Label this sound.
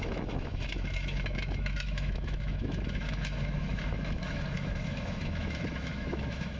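car engine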